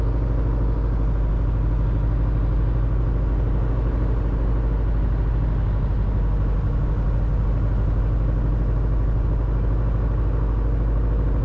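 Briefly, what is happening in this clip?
Two-seat light aircraft's piston engine and propeller droning steadily, heard from inside the cabin.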